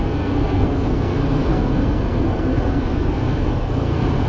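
Motorcycle engine running steadily under the rush of wind and road noise, the bike slowing on a downhill descent.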